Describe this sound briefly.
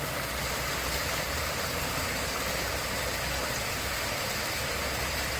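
Water jets of a small fountain splashing into its basin: a steady rushing of water, with a low rumble underneath.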